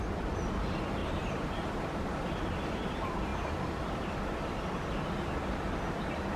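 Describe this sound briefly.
Steady outdoor background noise, mostly wind with a low distant rumble, and a few faint bird chirps.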